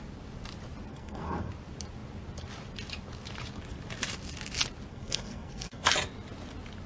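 Plastic snack-wrapper crinkling in short scattered rustles as a honey bun is handled and eaten. The rustles bunch up a little past the middle, and the loudest comes just after that.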